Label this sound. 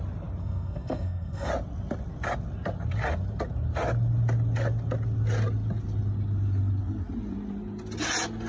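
skid steer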